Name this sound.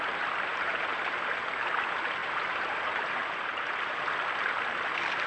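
stream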